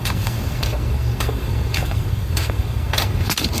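A Philco radio's fibreboard shortwave antenna panel being handled and set down on a wooden bench: several light taps and clicks, the sharpest about three and a half seconds in, over a steady low rumble.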